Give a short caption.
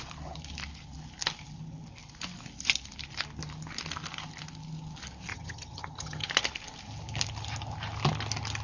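Slime being mixed and squeezed by hand with foam clay, clay balls and small purple crunchy bits.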